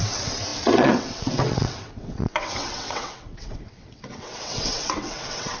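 Rubbing and scraping against wood in several stretches, with a louder knock or scrape about a second in.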